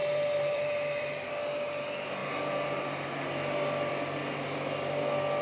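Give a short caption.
Wood sawdust making machine running.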